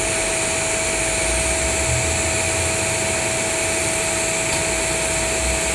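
TIG welding arc burning steadily on a carbon-steel pipe root with flux-coated stainless filler rod: an even hiss with a faint steady hum.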